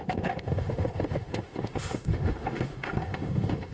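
A spectacled bear handling a camera trap up close, its fur and paws rubbing, scraping and knocking against the camera in quick irregular bumps over a low rumble of handling noise.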